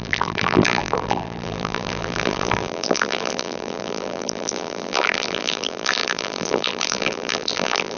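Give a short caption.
Hands squeezing and kneading a mass of jelly-like red slime, giving wet squelches and sticky pops.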